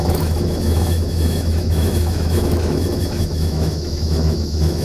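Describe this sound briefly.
Steady low rumble and hum inside a gondola lift cabin as it runs along the cable.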